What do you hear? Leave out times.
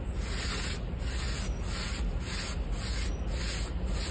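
Flat paintbrush scrubbing liquid rust neutralizer onto a rusty steel plate.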